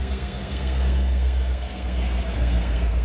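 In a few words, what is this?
diesel locomotive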